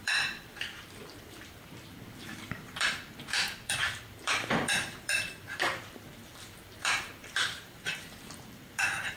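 A utensil clinking against a ceramic casserole dish while stirring a thick casserole mixture: irregular sharp clinks with a short ring, most of them bunched together in the middle.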